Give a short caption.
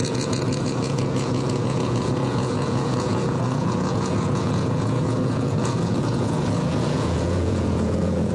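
Mazda RX-7 Group B's naturally aspirated 13B rotary engine running loud at low speed as the car pulls away slowly. Other rally cars' engines run alongside it.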